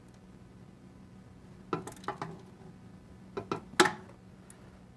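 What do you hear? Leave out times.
Ratchet wrench working a very tight engine oil drain plug loose: scattered ratchet clicks and metal knocks.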